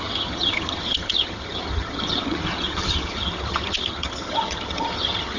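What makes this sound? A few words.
bird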